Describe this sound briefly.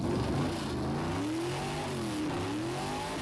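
Gasser drag cars' engines at full throttle on a drag strip, their pitch climbing as the cars launch and pull away. Later the engines are revved up and down over and over, as in a burnout.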